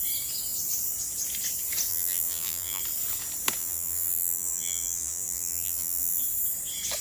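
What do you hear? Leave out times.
A steady high-pitched chorus of forest insects, broken by scattered short snaps and rustles of young melinjo leaves being plucked by hand.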